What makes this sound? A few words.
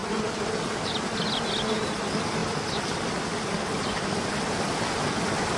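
waterfall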